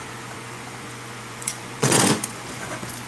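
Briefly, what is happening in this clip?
Metal handling noise as a transformer core and a metal rod are moved about on a workbench: a few light clicks.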